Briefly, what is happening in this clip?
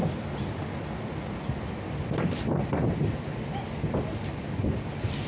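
Scattered, irregular thumps and knocks on a mobile home's roof, in short clusters with quiet gaps between, as a man walks the roof and rolls roof coating along the edges with a long-handled paint roller.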